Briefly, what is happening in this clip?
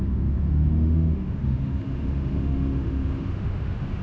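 Road traffic: a motor vehicle's engine running past, with pitch changes and a low rumble.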